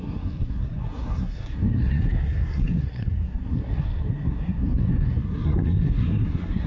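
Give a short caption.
Extreme Flight Slick 580 104-inch RC aerobatic plane flying overhead, its engine and propeller note rising and falling in pitch with throttle changes and passes.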